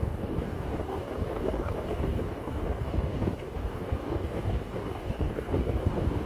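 Wind buffeting the microphone in a steady, fluttering low rumble.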